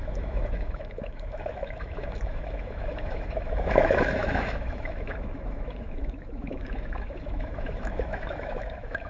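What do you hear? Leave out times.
Muffled rushing and sloshing of water heard through an action camera's waterproof housing held just under the sea surface.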